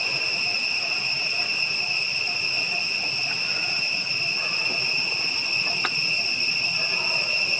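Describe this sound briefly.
Steady high-pitched insect drone, one unbroken tone with fainter overtones above it.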